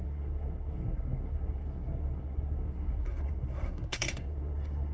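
Plastic model-kit parts sprues being handled, giving a few brief clicks and rustles about three to four seconds in, over a steady low room hum.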